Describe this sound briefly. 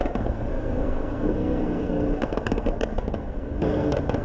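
Motorcycles on loud aftermarket exhausts revving and pulling away, with rapid popping and crackling from the exhausts.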